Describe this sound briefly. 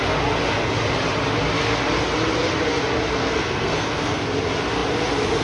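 A pack of dirt-track modified race cars racing around the oval, their engines making a loud, steady noise.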